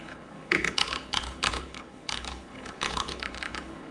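Computer keyboard being typed on, in quick runs of keystrokes separated by short pauses.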